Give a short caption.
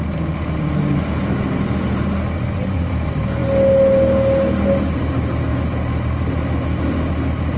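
The Cummins ISC inline-six diesel of a 1999 Nova Bus RTS running, heard from on board the bus.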